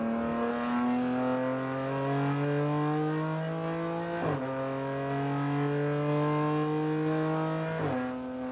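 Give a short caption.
BMW M4 GT4's twin-turbo straight-six heard from inside the cockpit at full throttle.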